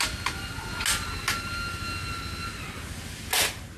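Black-and-yellow toy pistol shooting: about five sharp snaps at uneven intervals, the loudest near the end.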